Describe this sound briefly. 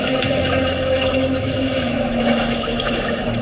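Swimming pool heard underwater: muffled water noise from swimmers kicking nearby, with scattered small knocks and a low hum that comes and goes.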